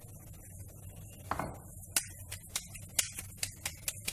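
Rolling pin working dough out into a flat round on a rolling board: irregular light clicks and knocks as the pin rolls and taps against the board, with a duller thud about one and a half seconds in, over a steady low hum.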